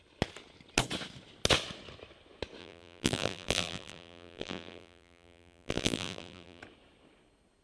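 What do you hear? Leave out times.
Many shotguns firing at driven ducks: dozens of shots, some close and loud and others fainter and farther off, each with a short echoing tail. They come in flurries of several shots.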